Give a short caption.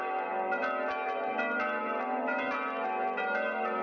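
Five church bells rung all together in a full peal, their strokes overlapping in a dense, continuous clangour of many pitches.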